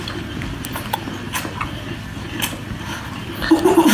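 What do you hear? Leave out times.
Close-up eating sounds: shrimp dripping with chili oil being sucked into the mouth and chewed, with fingers licked clean.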